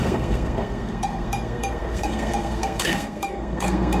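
A steel ladle clinking repeatedly against metal cookware while food is ladled out, about three clinks a second, each with a short metallic ring. A louder clink comes about three seconds in.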